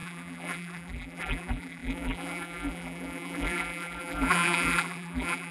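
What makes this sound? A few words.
dirt bike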